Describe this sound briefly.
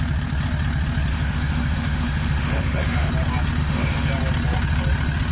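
Toyota Land Cruiser troop carrier's engine running steadily at low revs as it crawls over deep ruts on a dirt track.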